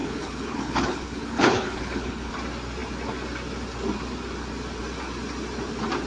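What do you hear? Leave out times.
Diesel engines of two crawler excavators, one a Volvo, running steadily under work, with irregular sharp clanks and knocks from the machines' metal buckets and arms.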